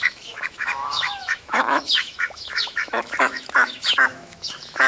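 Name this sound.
ducks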